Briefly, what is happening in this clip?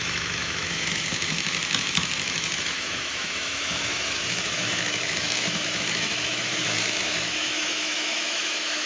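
Electric hand mixer running steadily, its beaters churning thick mashed sweet potato into pie batter, with a few ticks from a spatula working the bowl.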